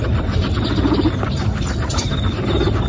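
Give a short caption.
Guinea pigs munching fresh cut grass: many quick, crisp crunching clicks of their chewing over a steady low background hum.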